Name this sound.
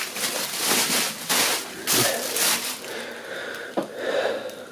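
bubble wrap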